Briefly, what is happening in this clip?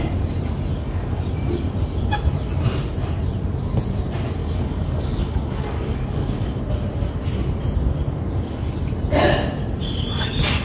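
A steady high-pitched drone over a low rumble, with a few short animal calls scattered through.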